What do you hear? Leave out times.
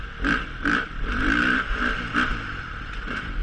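2015 KTM 350 XCF-W four-stroke single-cylinder dirt bike engine being ridden hard off-road, the revs rising and falling again and again under throttle, with rattles and knocks from the bike and terrain throughout.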